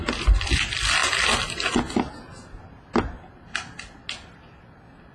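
Baseball card pack wrapper crinkling and tearing open for about two seconds, then a few sharp clicks as the cards are handled.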